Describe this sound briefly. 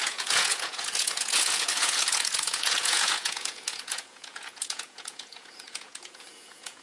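Plastic food bag crinkling and rustling as it is handled.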